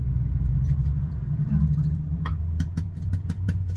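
A low, steady engine-like rumble, with several light clicks and taps of a metal hand-held flour sifter in the second half.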